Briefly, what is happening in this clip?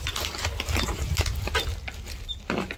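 Plastic snack bag crinkling and rustling as a hand reaches in for crunchy chickpeas, with a few more crackles after, over a steady low rumble of wind on the microphone.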